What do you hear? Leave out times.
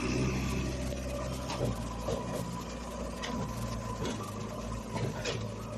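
JCB backhoe loader's diesel engine running steadily as the loader pushes its front bucket through nursery plant beds, with a few sharp clicks and knocks over the engine sound.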